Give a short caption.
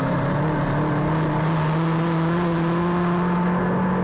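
Dirt-track race car's engine heard from inside the cockpit, running at steady moderate revs.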